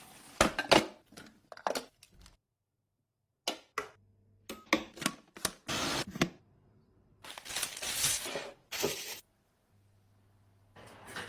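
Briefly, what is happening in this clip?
Kitchen preparation sounds in quick succession.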